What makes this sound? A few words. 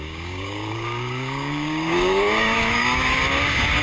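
engine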